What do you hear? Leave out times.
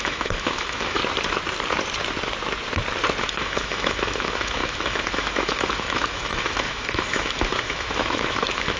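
Steady rain pattering down, with a scattering of louder, sharp drop hits landing at irregular intervals.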